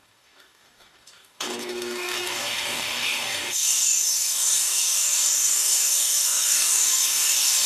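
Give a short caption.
Table saw ripping a wooden board. After a quieter stretch.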